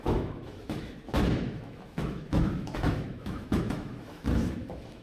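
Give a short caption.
Sparring boxers in a ring, about eight irregularly spaced thuds of gloved punches landing and footwork on the ring canvas, each with a short boom.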